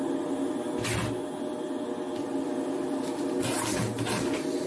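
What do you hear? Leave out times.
Vacuum cleaner running, its hose nozzle sucking latex gloves off a laminate floor.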